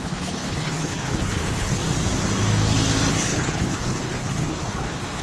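Road traffic running steadily, with a motor vehicle passing that grows louder to a peak about two and a half seconds in and then fades.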